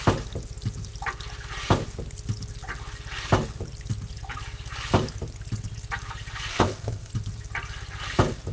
Soundscapes > Other
The sound of a water pump at a spring going up Gnipen in Switzerland. Recorded on 28 April 2026 with Clippy Em272s.